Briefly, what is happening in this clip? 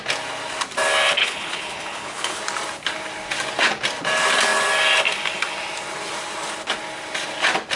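Canon MAXIFY GX3020 inkjet printer printing its automatic printhead alignment pattern: the print carriage whirs in repeated passes, with sharp clicks between them.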